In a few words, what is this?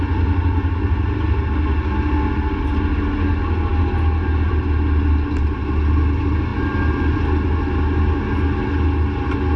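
ATV engine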